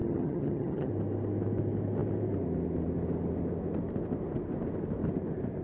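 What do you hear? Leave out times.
Honda Gold Wing motorcycle's flat-six engine humming at highway cruising speed under steady wind and road noise.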